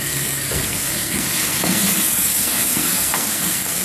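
Chicken cubes sizzling in hot oil in a large metal pot, stirred with a spatula that scrapes across the pot several times.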